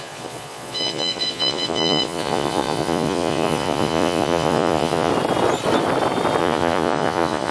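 Steady rushing wind and road noise from moving along at riding speed, getting louder about half a second in. A brief cluster of high steady tones comes between a half and one and a half seconds in.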